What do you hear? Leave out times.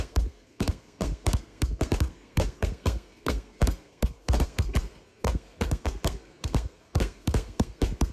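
Astroboy Fireworks 'Dempsey Roll' 81-shot fireworks cake firing in rapid succession.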